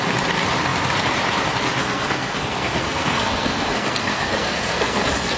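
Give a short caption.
Märklin model trains running on the layout's track: a steady whirring of small electric motors with the rattle of wheels over the rails.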